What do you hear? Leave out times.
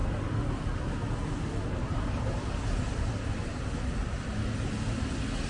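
City street traffic: a steady low rumble of vehicles.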